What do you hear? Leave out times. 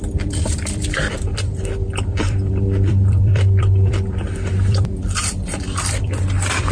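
A person chewing and crunching food close to the microphone.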